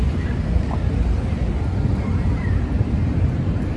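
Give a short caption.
Wind buffeting the microphone: a steady low rumble.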